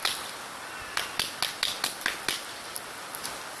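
Sharp clicks: one just after the start, then a quick run of seven at about four a second, ending about two and a half seconds in.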